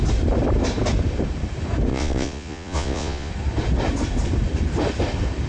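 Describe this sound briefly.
Passenger coach of an Indian Railways express running at speed, its wheels clacking over rail joints, with sharp knocks at uneven spacing, several in close pairs, over a steady low rumble.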